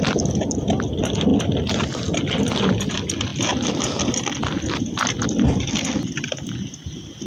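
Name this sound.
thunder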